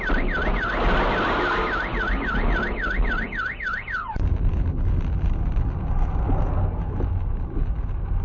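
A loud crash as a dump truck hits the car, followed at once by a car alarm wailing, its pitch sweeping up and down about three times a second. The alarm cuts off suddenly a little over three and a half seconds in, giving way to steady road and engine rumble heard from inside a moving car.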